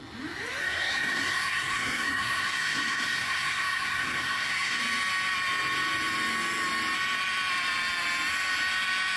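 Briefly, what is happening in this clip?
DeWalt cordless rotary polisher with a red foam finishing pad spinning up and running steadily with a high motor whine.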